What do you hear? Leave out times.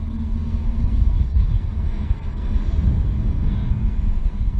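Motorboat engine running under way.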